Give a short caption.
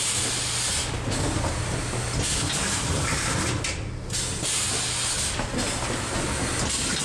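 Automatic case-forming and taping machine cycling: bursts of compressed-air hiss from its pneumatic cylinders and knocks from the mechanism over a steady motor hum.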